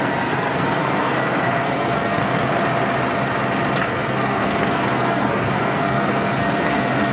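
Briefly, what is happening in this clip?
Helicopter engine and rotor noise heard inside the cockpit in flight: a loud, steady drone with a few faint steady whines over it.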